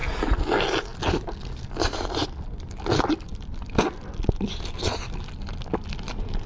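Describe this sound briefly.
Close-miked eating of braised pig's trotters: steady wet chewing and biting of sticky skin and gristle, many short smacks and crunches.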